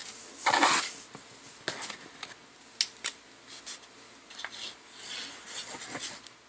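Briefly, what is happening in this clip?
Cardstock being handled and rubbed against a cutting mat: intermittent short rustling scrapes with a few sharp taps.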